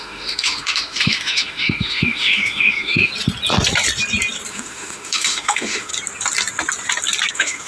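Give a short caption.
Branches and leaves of a tree cracking, snapping and rustling in scattered, irregular faint clicks as a climber moves through them, with a few bird chirps.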